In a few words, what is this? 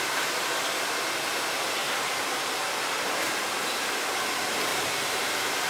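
hiss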